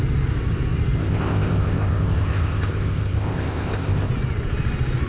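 KTM 390 Duke's single-cylinder engine idling steadily, a low, even pulsing.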